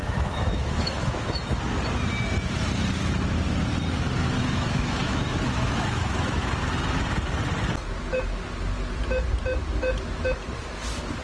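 Wind rushing over the microphone with motorbike road noise while riding pillion. About eight seconds in it cuts to quieter surroundings, where an ATM gives about five short beeps as its buttons are pressed, followed by a few clicks.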